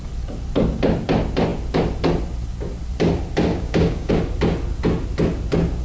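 A hammer striking in quick, even blows, about three a second: a run of about six, a short pause, then about nine more.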